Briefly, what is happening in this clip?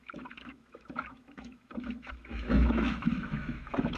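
Water sloshing and splashing against a stand-up paddleboard close to the microphone, with irregular paddle strokes dipping and pulling through the water.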